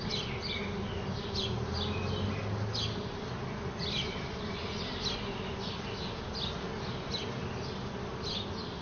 Bd Pierpont Morgan, Aix-les-Bains, France - L'olivier
Abeilles butinant sur un olivier, merles .....